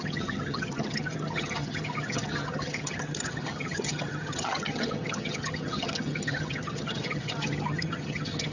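Hands rummaging through a basin heaped with small wet fish, giving a steady run of soft wet clicks and slithering, with a few sharper clicks now and then.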